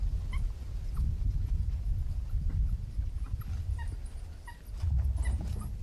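African wild dogs twittering: several short, high chirping calls scattered through, the begging twitter of pups calling for food, over a low rumble.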